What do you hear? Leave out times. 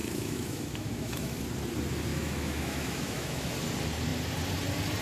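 Road traffic: motor vehicles running past in a steady rumble.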